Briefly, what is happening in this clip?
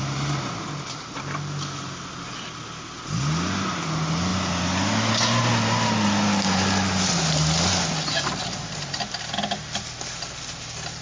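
Jeep TJ engine climbing a steep off-road track.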